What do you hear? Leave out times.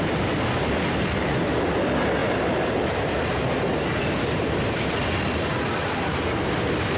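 Freight train passing close by.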